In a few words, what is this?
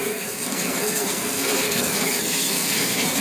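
water sprayer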